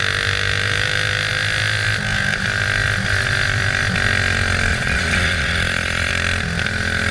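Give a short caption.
Racing go-kart engine running hard on a lap of a dirt oval, heard close up from the kart itself; its pitch sags and climbs again several times as the kart lifts for the turns and accelerates down the straights.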